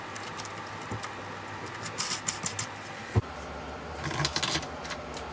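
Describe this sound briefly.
Gloved hands handling and fitting small painted wooden trim pieces on a wooden model train car body: scattered light clicks, taps and rustling.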